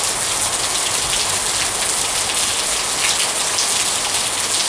Broads Rd, Lusaka, Zambia - Lusaka heavy rains....
soundscapes of the rainy season...